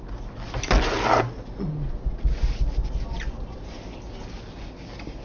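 A paper towel pulled from a roll, with a short loud rush about half a second in, then rustling as it is rubbed between the hands.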